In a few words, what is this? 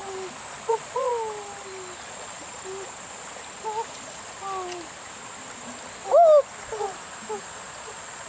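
animal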